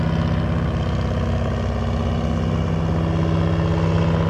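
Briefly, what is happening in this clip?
Paramotor engine of a powered paraglider running steadily overhead.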